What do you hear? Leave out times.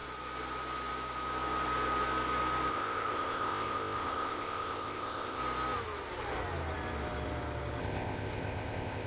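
Wood-Mizer hydraulic portable sawmill's engine running with its hydraulics worked from the controls.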